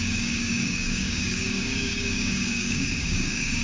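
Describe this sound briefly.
DMG DMU 65 monoBLOCK five-axis CNC mill's spindle running at high speed as it cuts aluminium under flood coolant: a steady high whine over a lower machine hum, with the hiss of the coolant spray.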